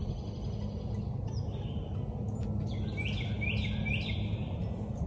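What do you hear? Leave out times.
Songbirds singing in woodland.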